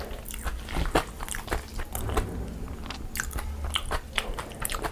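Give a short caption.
Close-miked chewing of mac and cheese topped with Flamin' Hot Cheetos: a steady stream of crisp crunches and sharp crackles as the puffed corn snacks break between the teeth, with wet mouth sounds from the cheesy pasta.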